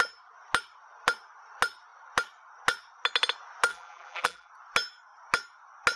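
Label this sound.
hammer on anvil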